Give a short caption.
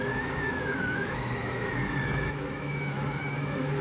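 Delta 3D printer running.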